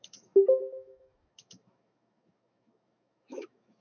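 A few small, sharp clicks. About half a second in, a single knock rings briefly with a short low tone that fades away.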